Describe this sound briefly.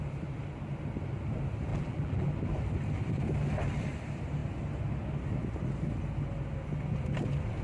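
Car cabin noise while driving slowly: a steady low engine and tyre rumble with a few faint knocks.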